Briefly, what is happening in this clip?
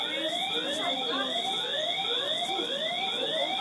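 Building fire alarm sounding for a fire drill.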